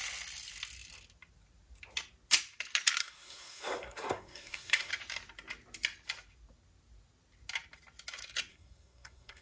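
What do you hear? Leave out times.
Diecast metal toy cars being handled: many small clicks and taps as doors are swung open and shut and the models are turned in the hands.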